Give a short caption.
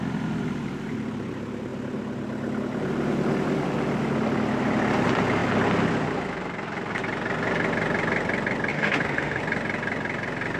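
A Toyota Dyna Urban Supporter delivery van's engine running steadily.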